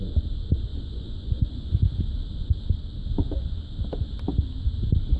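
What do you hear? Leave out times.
Irregular low thumps and knocks over a steady high-pitched whine.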